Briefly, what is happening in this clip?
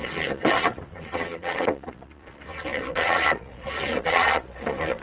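Metal hand plane cutting along a wooden boat keel plank in quick repeated strokes, mostly in pairs, each stroke peeling off a shaving.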